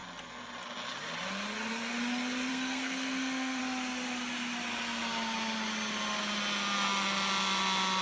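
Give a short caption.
Ninja Ultima blender running on a thick load of frozen strawberries and ice.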